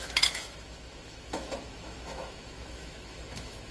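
A few light metallic clinks and knocks of hand tools and steel parts being handled, two sharp ones close together about half a second in, over a low steady hum.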